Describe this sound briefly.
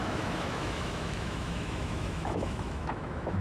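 Road traffic: cars driving past on a city street, a steady tyre-and-engine rush.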